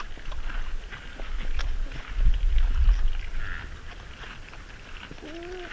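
Outdoor night ambience at a wildlife feeding site: a low rumble of wind on the microphone, with scattered small clicks and rustles of animals stepping in dry leaf litter. About five seconds in there is a short, faint pitched sound that rises and falls.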